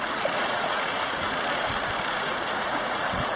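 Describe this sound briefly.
Steady rush of river water.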